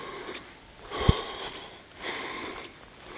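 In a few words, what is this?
breathing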